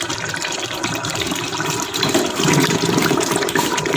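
Kofta curry gravy simmering in a pot: steady bubbling with small scattered pops. The curry is nearly done, with oil starting to separate on the surface.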